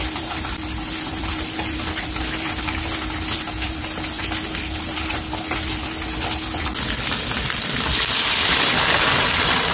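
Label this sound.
frying pan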